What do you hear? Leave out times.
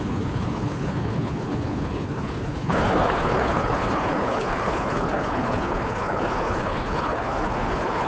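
Steady rushing wind and water noise aboard a motoring sailing catamaran.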